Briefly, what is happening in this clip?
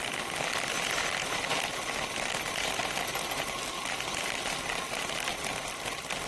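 Mountain bike rolling fast down a rough gravel track, a continuous rapid clatter of tyres on loose gravel and the bike shaking over the bumps, heard through a camera clamped to the seatpost.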